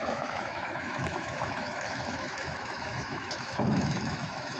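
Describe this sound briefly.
Distant diesel engines of a tipper truck and tractors working in a stone quarry, a steady hum.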